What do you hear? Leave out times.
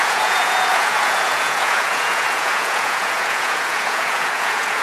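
Large audience applauding steadily, the clapping slowly fading.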